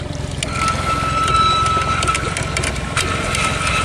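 Electric downrigger's motor winding in its cable, a steady high whine that starts about a second in, over the low steady running of the boat's engine at trolling idle.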